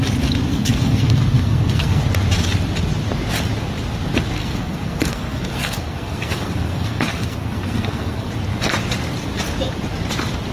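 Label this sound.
footsteps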